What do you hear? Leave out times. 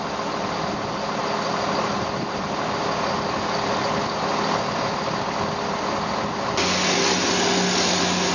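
Chiltern Railways diesel multiple unit running into the station, its underfloor diesel engines giving a steady low drone.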